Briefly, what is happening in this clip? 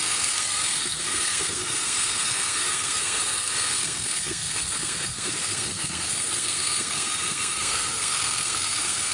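SOOSAN STD14E top-hammer drill rig drilling rock, its TD45 hydraulic drifter hammering and turning the drill rod at the hole, with the rig's engine running. A loud, steady mechanical din.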